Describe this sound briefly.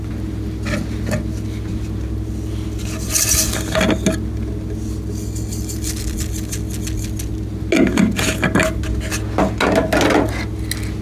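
Small plastic containers and packaging being handled: scattered clicks, taps and crinkles at irregular intervals, some in short clusters, over a steady low hum.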